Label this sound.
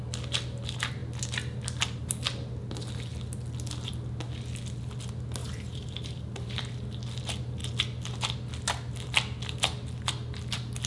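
slime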